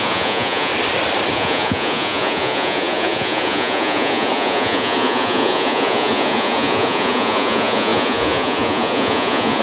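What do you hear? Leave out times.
Water of a small jungle waterfall and stream cascading over rocks: a steady, loud rush.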